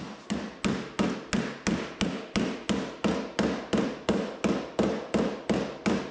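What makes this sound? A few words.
hammer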